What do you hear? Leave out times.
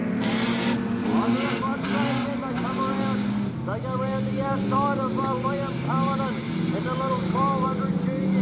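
Several dirt-track speedway sedans running laps together, their engines droning continuously with the pitch rising and falling as they go through the turns and down the straights.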